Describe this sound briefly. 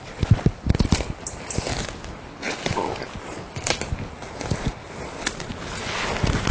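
Footsteps through woodland undergrowth: irregular crunching and rustling of leaves and brush.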